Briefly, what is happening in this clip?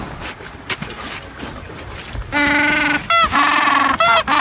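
Gentoo penguin giving its ecstatic display call.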